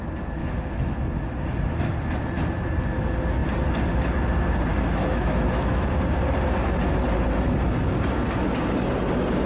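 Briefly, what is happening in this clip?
TEP70BS diesel passenger locomotive pulling a suburban train away and past.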